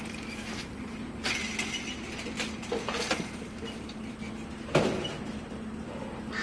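Galvanized chain-link kennel panel rattling and clanking as it is handled and moved, with several metallic clatters and one loudest clank about four and a half seconds in. A steady low hum runs underneath.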